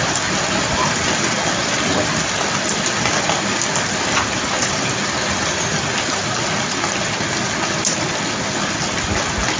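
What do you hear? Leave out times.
Steady rain falling, a dense even hiss with scattered sharp drip clicks.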